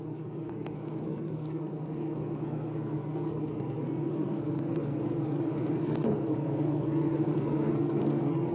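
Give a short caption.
A swarm of honeybees buzzing in a hive: a steady, dense hum that fades in and grows louder, with a couple of faint clicks.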